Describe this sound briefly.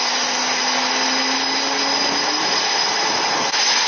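Blue Angels F/A-18E/F Super Hornet jet engines (F414 turbofans) idling: a steady rushing noise with a high, even whine that holds one pitch throughout.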